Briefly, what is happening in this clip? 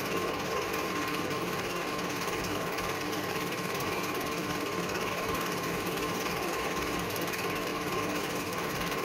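Film projector running: a steady mechanical whir with constant humming tones, unchanging throughout.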